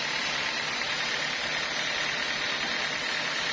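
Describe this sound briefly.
Homemade band sawmill running steadily, its blade sawing a mahogany log lengthwise into boards.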